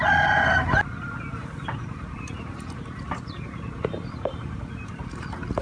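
A rooster crowing once, one held call that cuts off suddenly about half a second in. After it, a quiet background with a few sharp clicks.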